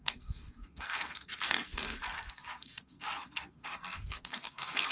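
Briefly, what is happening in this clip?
Plastic LEGO minifigure polybag being torn open and crinkled.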